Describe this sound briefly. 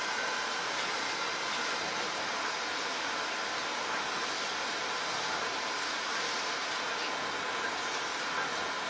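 Automatic croissant dough sheeting line running: the rollers and conveyors give a steady mechanical noise with a faint constant whine.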